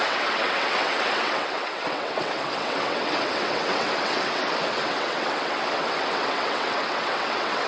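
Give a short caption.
Ocean surf breaking and washing up a sandy beach.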